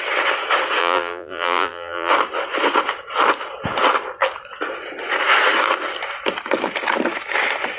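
Crunching and chewing of refrozen purple block ice coated in matcha milk powder, in repeated irregular bites with sharp cracks as the ice breaks between the teeth.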